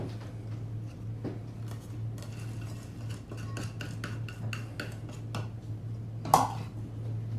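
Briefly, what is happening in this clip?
Small ceramic bowls knocking and clinking against a glass mixing bowl and the table as chopped ingredients are tipped in, with three louder knocks.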